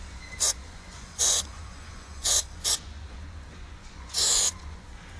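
Aerosol can of spray trim adhesive giving six short hissing squirts over about five seconds; the longest comes near the end. It is held very close and set to full spray, putting on too much adhesive.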